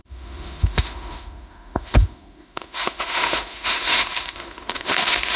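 Handling noise from a phone held against the body: a few sharp knocks, then scratchy rustling and crackling as the phone rubs against hand and skin, with a loud scrape near the end.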